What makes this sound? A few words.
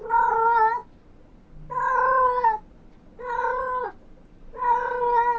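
cat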